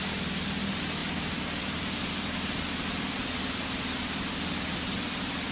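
Steady drone of a small single-engine airplane's piston engine and propeller at cruise power, about 2,400 rpm, under heavy wind rush.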